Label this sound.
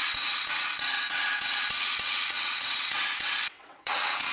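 hammer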